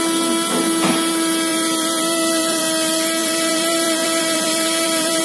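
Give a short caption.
Grocery Art electric coffee grinder's motor running steadily with a high whine while its button is held down.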